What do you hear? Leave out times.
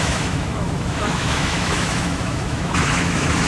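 Water rushing and splashing along the hull of a sailing yacht under way, with wind buffeting the microphone and a low steady hum underneath.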